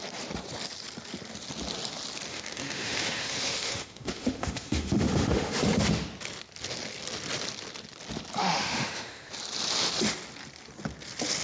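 Plastic packaging wrap crinkling and rustling as a machine is lifted from a cardboard box and unwrapped, with louder rubbing and knocks from the cardboard box about halfway through.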